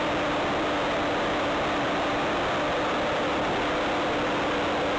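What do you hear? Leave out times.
Jet ski engine running hard at a steady pitch right by the microphone, over a dense rush of water and wind noise; very loud throughout.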